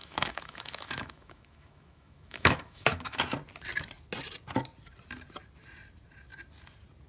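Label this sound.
plastic packaging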